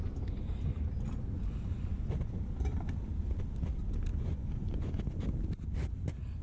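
Wind buffeting the microphone as a heavy low rumble, with a run of short sharp clicks and knocks from about two seconds in.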